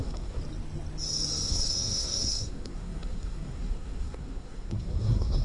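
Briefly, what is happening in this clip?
Scuba diver breathing through a regulator underwater.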